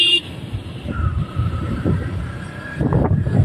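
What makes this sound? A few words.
vehicle horn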